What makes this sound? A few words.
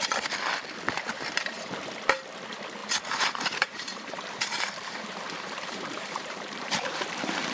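flowing water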